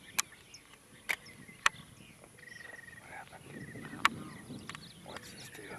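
Small birds chirping, with two short, even trills in the middle, over a faint outdoor background. Four sharp clicks stand out as the loudest sounds.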